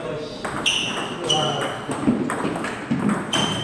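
Table tennis rally: the ball being struck by the paddles and bouncing on the table, a series of sharp pocks with a brief ring, several a second or so apart.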